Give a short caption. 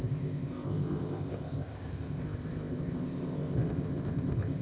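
A car engine and road noise heard from inside the cabin while driving.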